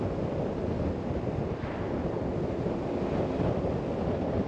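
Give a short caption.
BMW R 1150 RS boxer-twin engine running under way.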